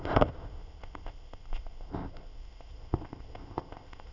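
Underwater sound picked up by a camera in its housing in tidal water: irregular clicks, knocks and gurgles, with a dense burst of knocking and rushing water in the first half second.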